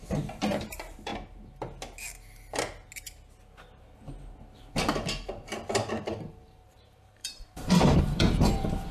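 Clatter of a riding mower's grass bagger being taken off: the plastic cover and metal mounting bracket knocking and clicking as they are handled. A louder clunk comes near the end.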